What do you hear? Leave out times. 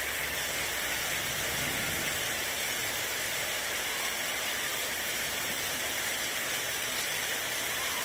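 Steady rushing of running water, an even, unbroken flow.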